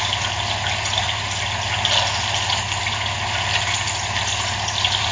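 Thin stream of filtered water from a reverse osmosis drinking-water faucet running steadily into a glass measuring cup as it fills, with a steady low hum underneath. The flow stops just before the end.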